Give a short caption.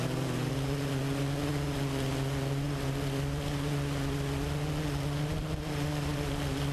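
Blade 350 QX quadcopter's four brushless motors and propellers, heard close up from the GoPro mounted on it: a steady droning hum in flight.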